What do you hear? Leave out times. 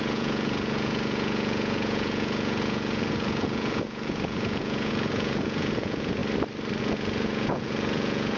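Small river boat's engine running steadily under way, a continuous even drone.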